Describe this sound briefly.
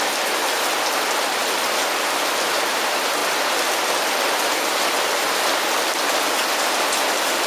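Heavy thunderstorm rain falling steadily, with the sharp ticks of single drops striking close by.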